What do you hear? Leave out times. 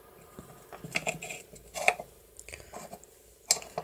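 Small metallic clicks and taps from the steel levers and bolt of an opened mortise bolt lock being worked by hand. There are about eight separate clicks.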